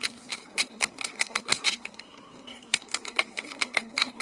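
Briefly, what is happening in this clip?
Kitchen knife chopping banana flower (mocha) into fine pieces.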